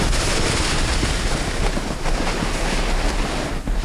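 Snowboard sliding and carving over snow, a steady hissing rush like surf, mixed with wind buffeting the GoPro's microphone; loudest about half a second in, with a brief dip near the end.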